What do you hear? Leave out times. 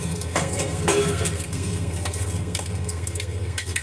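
Steel mixer-grinder jar knocked and scraped against a steel plate as ground coriander paste is emptied out: irregular metal clinks and scrapes over a steady low hum.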